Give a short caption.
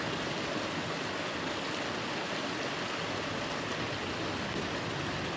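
Steady summer rainstorm: heavy rain falling as an even hiss.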